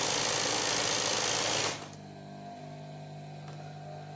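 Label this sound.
sewing machine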